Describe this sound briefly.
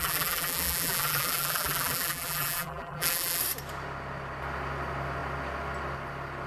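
Pneumatic impact wrench hammering at the head of a Caterpillar D9G dozer's lift ram.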